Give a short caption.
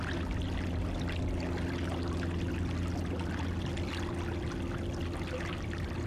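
Creek water running and trickling past an edge of ice, a steady bubbling wash with a faint low hum underneath.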